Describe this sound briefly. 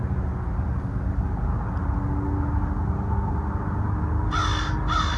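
A bird calling.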